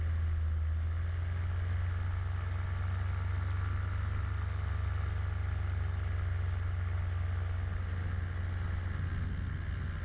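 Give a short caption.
Vittorazi Moster 185 paramotor's single-cylinder two-stroke engine and propeller running steadily in flight.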